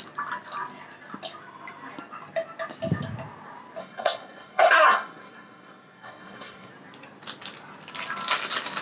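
A steel pot clinks and scrapes against a metal kadhai as liquid is poured from one into the other, with a louder clank about four and a half seconds in. Near the end a plastic packet rustles and is snipped open with scissors.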